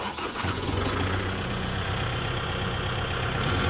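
Kubota MU5501 tractor's four-cylinder diesel engine starting and settling straight into a steady idle.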